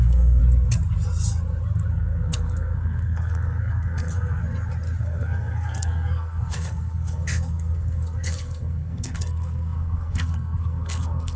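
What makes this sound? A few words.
footsteps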